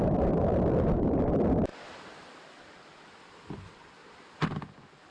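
Loud outdoor rushing noise that cuts off sharply after about two seconds, then a quieter steady outdoor hiss with two short knocks.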